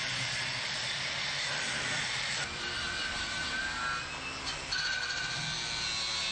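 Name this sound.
angle grinder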